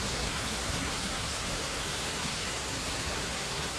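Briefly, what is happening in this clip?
Steady heavy rain, an even hiss with no breaks.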